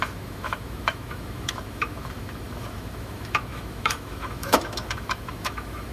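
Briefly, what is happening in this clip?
Irregular sharp metallic clinks and taps of hand tools and steel bolts while transmission bell-housing bolts are started, over a steady low hum.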